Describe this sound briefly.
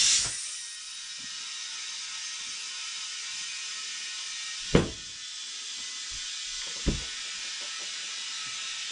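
Compressed air hissing through a clip-on air chuck into a new tire on its wheel.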